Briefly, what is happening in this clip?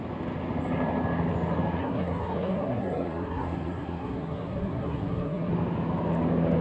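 Steady low hum of distant motor traffic that swells and fades several times.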